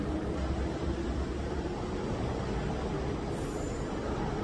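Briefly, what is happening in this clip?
Electric metro train running alongside a station platform: a steady, loud rumble with a motor whine that rises and falls in pitch.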